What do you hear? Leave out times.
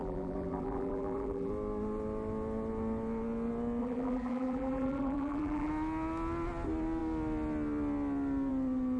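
Kawasaki Ninja 1000's inline-four engine heard from the saddle while riding. Its pitch climbs slowly as it pulls through a gear, drops suddenly at gear changes, and rises and falls with the throttle over steady wind noise.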